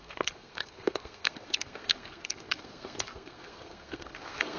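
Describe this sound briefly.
Irregular crisp crunches and clicks of someone biting and chewing roasted pork.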